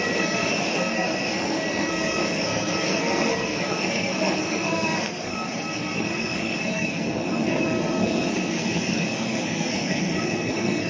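Jet airliner's engines running close by: a steady loud rush with a high whine of several steady tones, dipping briefly about five seconds in.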